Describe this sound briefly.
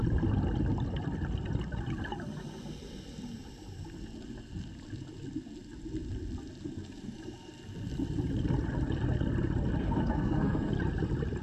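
Scuba regulator breathing underwater: short hissing inhales alternating with long bubbling exhales, about four breaths.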